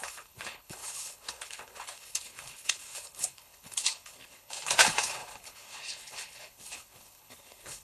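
Irregular light clicks, taps and rustles of small things being handled off-camera, with one louder clatter about four and a half seconds in.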